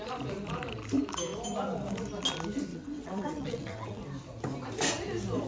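White porcelain tea ware clinking as it is handled on a wooden table, with two sharper clinks about two and four and a half seconds in, under low background talk.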